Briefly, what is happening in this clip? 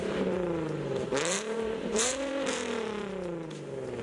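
Nissan 370Z's 3.7-litre V6 breathing through a Tomei Ti titanium single-exit exhaust, revving up hard several times and falling back in long sweeps of pitch, with a raspy blare at each peak.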